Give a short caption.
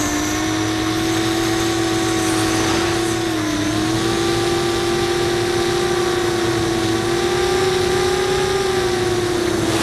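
5-inch FPV quadcopter's brushless motors and propellers whining, heard from the onboard camera with wind noise.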